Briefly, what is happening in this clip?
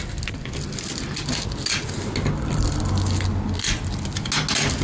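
Paper and a bubble-lined padded envelope being handled, cut with a snap-off craft knife and torn.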